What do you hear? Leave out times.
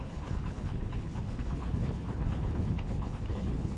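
Low, steady rumble of a large motor yacht's engines as it cruises past, with the churn of its wake.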